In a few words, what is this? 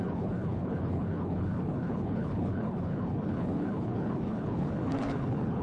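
police siren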